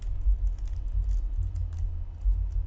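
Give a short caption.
Computer keyboard typing: an uneven run of key clicks, over dull low thumps.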